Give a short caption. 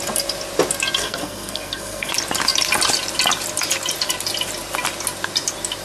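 Thin blended chili sauce draining and dripping through a metal mesh sieve into a frying pan.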